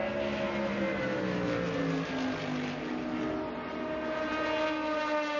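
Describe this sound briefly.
Prototype race cars passing one after another at high revs.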